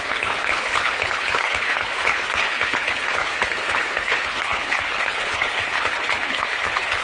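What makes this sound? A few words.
applause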